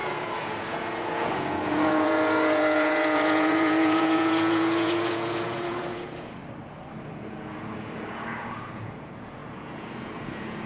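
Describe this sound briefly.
Race car engines running at full throttle on a circuit.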